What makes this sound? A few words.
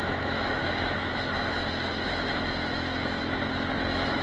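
motorcycle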